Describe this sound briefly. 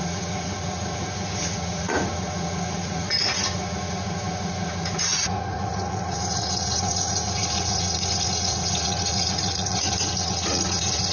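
Oil heating in an aluminium pan over a gas burner.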